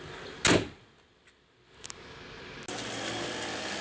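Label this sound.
car bonnet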